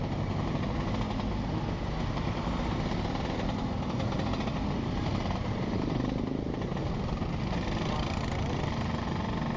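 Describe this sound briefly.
Two-stroke Vespa scooter engine running steadily under the rider, mixed with the engines of the other motorcycles around it in heavy traffic.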